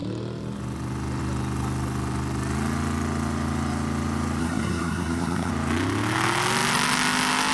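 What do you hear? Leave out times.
Trophy truck race engines revving and accelerating hard off the line one after another. The engine note is held steady.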